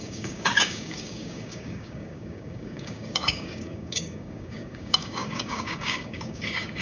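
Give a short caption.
Knife and fork on a plate, cutting through a rolled pancake: a few sharp clinks of metal on the plate.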